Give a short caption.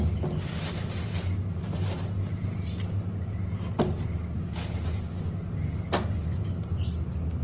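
Gloved hands handling potting soil in a plastic planter: soft rustling with scattered clicks and taps, over a steady low hum.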